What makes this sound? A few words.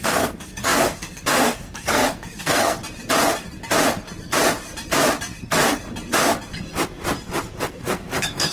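knocking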